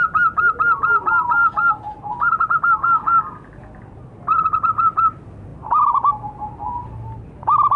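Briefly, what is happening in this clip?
Zebra dove (perkutut) cooing.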